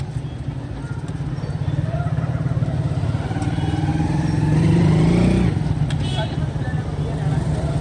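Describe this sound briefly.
Busy market-street traffic: a steady rumble of engines and people's voices, with vehicle horns honking.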